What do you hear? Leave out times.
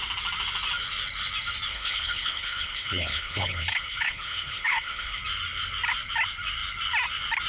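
A steady, dense chorus of rice-field frogs calling, the breeding chorus of the early rainy season.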